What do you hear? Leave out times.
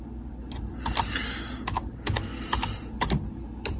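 Typing on a computer keyboard: faint key clicks in short, irregular runs.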